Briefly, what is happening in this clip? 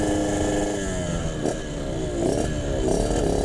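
Yamaha RX-King's single-cylinder two-stroke engine breathing through a B2M racing exhaust while being ridden. It pulls up through the gears: the pitch climbs and drops back at each shift, several times over.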